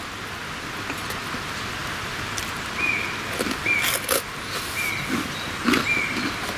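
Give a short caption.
Crunchy chewing of toasted baguette close to the microphone over the steady babble of a stream.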